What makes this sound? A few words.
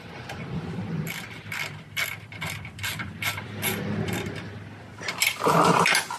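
ratchet wrench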